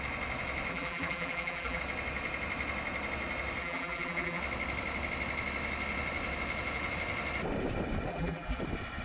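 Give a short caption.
Tipper truck's diesel engine idling steadily.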